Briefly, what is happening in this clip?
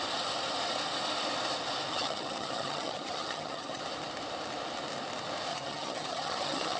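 Wolff Assorted Volcano cone fountain firework burning: a loud, steady hiss of spraying sparks that starts suddenly and slowly grows louder.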